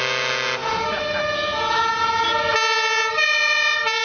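Fire engine's two-tone siren sounding, alternating steadily between two pitches about every two-thirds of a second, opened by a short horn blast.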